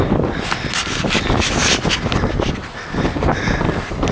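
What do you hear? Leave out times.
Wind buffeting an outdoor camera microphone in gusts, with indistinct voices under it.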